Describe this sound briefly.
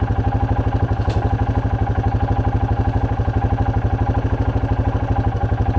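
A Honda four-wheeler's engine idling steadily.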